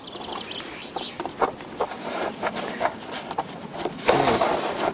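Light metallic clicks and clatter as a steel vernier caliper and a roller timing chain are handled against a camshaft sprocket, with a louder rattle about four seconds in. Birds chirp in the background.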